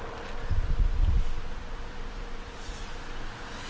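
Steady buzz of a 6S FPV quadcopter's motors flying at a distance, with a louder low rumble about a second in.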